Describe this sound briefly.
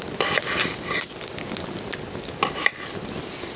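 Campfire crackling with irregular sharp pops, along with a knife cutting raw beef into cubes on a wooden cutting board, the blade tapping the board now and then.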